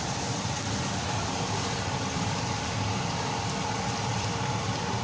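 Steady rumbling hiss with a faint constant whine: the running background of a kitchen with a gas burner lit under a pan of cooking sauce.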